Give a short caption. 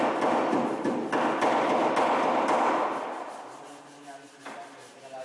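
Panel-beating hammer striking the steel rear body panel of a Mitsubishi L200 pickup.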